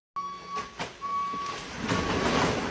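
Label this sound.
forklift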